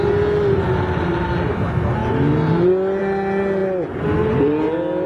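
Calves bawling in a branding pen: several long, overlapping calls, each held steady and then dropping in pitch as it ends.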